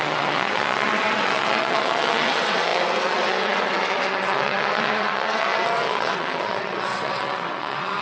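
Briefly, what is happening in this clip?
A pack of tuner race cars running on a paved oval, several engines revving at once, their pitch rising and falling as the cars accelerate down the straights and lift through the turns.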